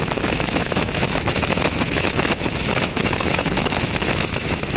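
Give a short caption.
Caterham Seven race car at speed, heard onboard: four-cylinder engine running hard at high revs under heavy wind rush on the open car's microphone.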